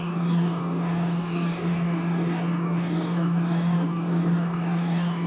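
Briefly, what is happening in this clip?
Microwave oven running with a steady low hum over an even rushing noise, heating a whole egg on its turntable.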